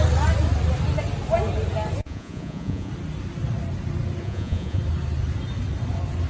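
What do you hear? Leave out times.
Outdoor city street ambience: people talking nearby over a low rumble of traffic.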